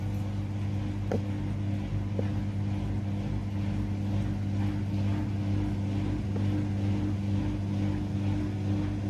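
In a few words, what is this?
washing machine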